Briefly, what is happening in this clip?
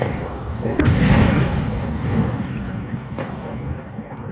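New Year's fireworks and firecrackers going off.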